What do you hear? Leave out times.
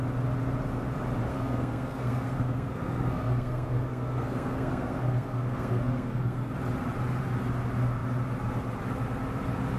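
Walkaround boat's outboard motor running at a steady cruising speed under way, a constant low drone that holds the same pitch throughout.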